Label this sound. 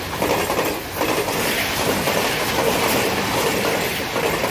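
train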